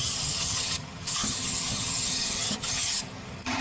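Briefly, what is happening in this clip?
Aerosol can of foam spray adhesive spraying in several short bursts.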